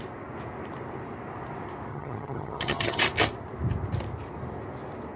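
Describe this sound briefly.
Dry plaited leaf strip rustling and crackling as it is picked up and handled.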